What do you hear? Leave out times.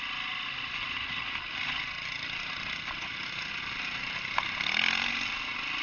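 Dirt bike engine running while riding a rocky singletrack trail.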